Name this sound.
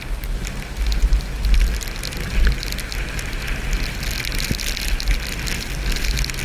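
skis on snow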